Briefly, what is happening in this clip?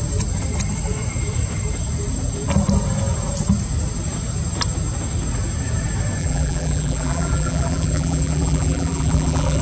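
Outdoor ambience: a steady high-pitched insect drone.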